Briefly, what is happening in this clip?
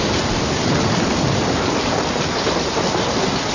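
Small sea waves breaking and washing up a sand and pebble beach: a steady surf hiss that rises and falls gently.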